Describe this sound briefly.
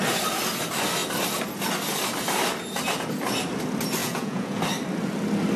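Demolition of a concrete building by an excavator fitted with a hydraulic breaker. The machine's engine runs steadily under load, while concrete cracks, crashes and falls as rubble in irregular bursts.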